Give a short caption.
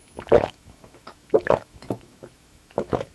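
A person chugging a bottle of drink in one go.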